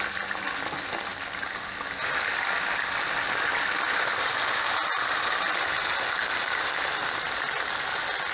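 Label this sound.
frying fish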